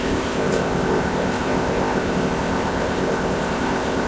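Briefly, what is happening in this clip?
Steady low rumble and hum of a ferry under way, its engines and ventilation heard inside the ship.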